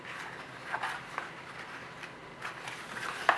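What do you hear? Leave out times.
Sheet of origami paper being folded and creased by hand: irregular crisp rustles and crackles, with sharper snaps as folds are pressed down, some of them in quick clusters.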